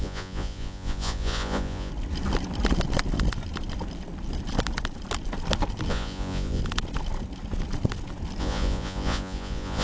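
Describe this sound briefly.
Hardtail mountain bike ridden fast over a rough gravel and dirt trail, heard through a camera taped to the handlebars: constant rattling and irregular knocks from the bars and frame as the wheels hit stones and bumps, over a heavy low rumble.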